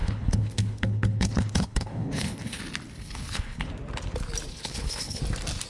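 A stick tapping and scraping against a crumbling, painted plaster wall: a quick run of sharp taps for about two seconds, a short scrape, then scattered lighter taps.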